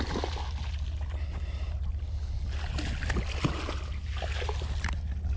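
Small fishing boat on the water: a steady low rumble with scattered light knocks and clicks, busiest around the middle.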